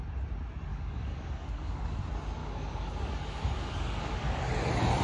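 Wind rumbling on the microphone, with a car's tyres hissing on wet pavement that grows louder over the last couple of seconds as the car approaches.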